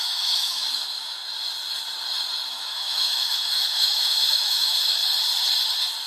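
A hiss of noise that swells in, holds steady, and fades away near the end: the closing noise of a black metal track.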